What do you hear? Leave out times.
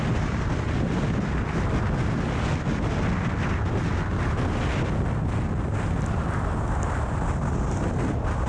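Tornado winds buffeting the microphone: loud, steady wind noise with no letup.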